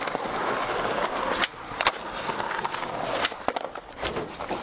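Skateboard wheels rolling on a concrete sidewalk with a steady grinding rumble. Several sharp clacks of the board and wheels come through it, a pair about a second and a half and two seconds in and another pair about three and a half seconds in, as the board is popped off the curb.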